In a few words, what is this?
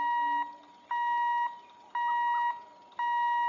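level-crossing alarm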